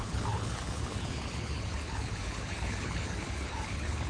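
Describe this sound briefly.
Rainy city street: steady traffic rumble under an even hiss of rain and wet road.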